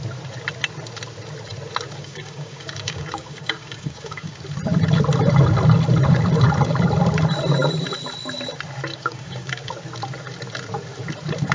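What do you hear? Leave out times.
Scuba diver's breathing heard underwater.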